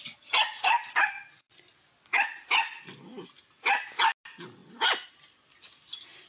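Shih Tzu barking at a rabbit in short bursts of two or three high yaps, about eight barks in all, stopping about five seconds in.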